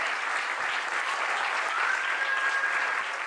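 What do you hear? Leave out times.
Audience applauding steadily.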